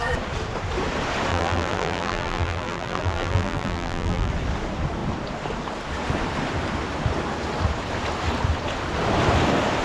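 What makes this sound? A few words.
waves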